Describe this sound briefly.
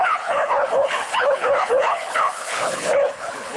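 A pack of leashed hunting dogs barking, yelping and whining together without a break, loud and continuous, many dogs overlapping at once; the sound of excited dogs straining at their leashes.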